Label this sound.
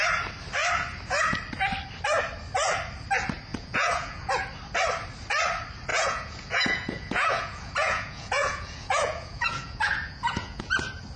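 dog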